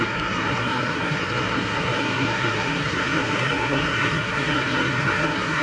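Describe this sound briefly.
Boeing 747-400F's four jet engines running as the freighter rolls along the runway after touchdown: a loud, steady engine noise with a constant hum.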